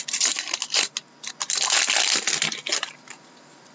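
Hockey trading cards being flipped and slid through the hands: a quick run of papery snaps and rustles, densest about two seconds in, stopping about three seconds in.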